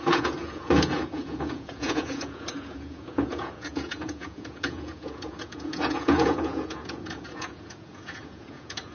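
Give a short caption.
Hands handling a metal port bracket inside a steel computer case and driving small screws with a small screwdriver: irregular light clicks, taps and scraping.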